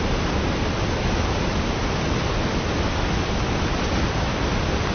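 Ice-covered waterfall running steadily: an even, unbroken rush of falling water.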